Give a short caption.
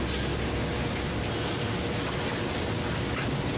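Paper towel wet with spray lubricant rubbed back and forth along a cast-iron lathe bed: a soft, steady rubbing with a few faint strokes standing out.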